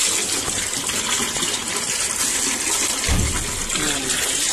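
A stream of water pouring and splashing into a tub crowded with live eels, a steady rushing fill. A single sharp thump about three seconds in.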